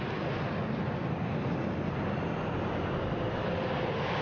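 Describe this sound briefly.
Jet aircraft flying an aerobatic air-show display, its engine noise loud and continuous.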